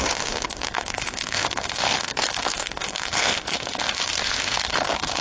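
Small metallic foil wrapper crinkling as fingers pick and peel it open, a dense run of small crackles.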